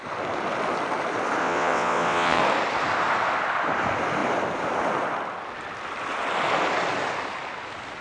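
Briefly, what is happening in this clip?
Waves breaking and washing up a shingle beach.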